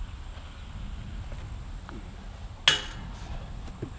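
A putter disc strikes a metal disc golf basket about three seconds in: one sharp metallic clink with a brief ring, over a steady low rumble.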